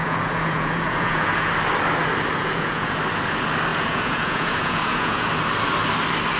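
A tram pulling slowly away from its terminus stop at a distance, heard as a steady hum of vehicle noise with a low constant drone beneath it.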